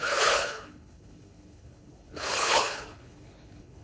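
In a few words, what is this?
breathing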